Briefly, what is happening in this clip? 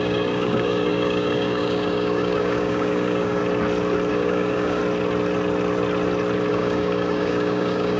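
Steady machine hum made of several fixed tones, unchanging throughout.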